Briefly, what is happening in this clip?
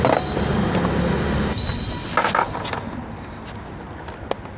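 Skateboards on pavement.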